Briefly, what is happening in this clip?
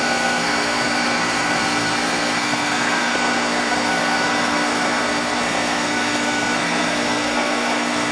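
Nordyne 2.5-ton air conditioner condensing unit running steadily with a constant hum during a pump-down with the liquid line valve closed. The reciprocating compressor cannot pull the suction side below about 30 psi, which the technician puts down to its valves bleeding by.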